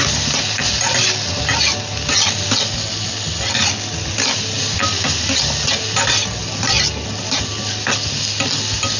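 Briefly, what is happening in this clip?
Food sizzling as it fries in a pan.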